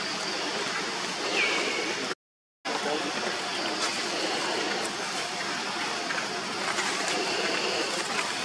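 Steady outdoor background hiss with a few faint, short high chirps. The sound drops out completely for about half a second near two and a half seconds in.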